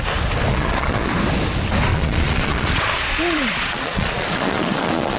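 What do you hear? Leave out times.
Wind rumbling on a GoPro's microphone during a ski run.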